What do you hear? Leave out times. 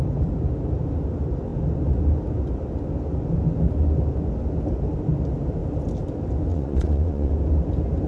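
Steady low rumble of engine and road noise inside the cab of a Ram 3500 pickup driving along at road speed.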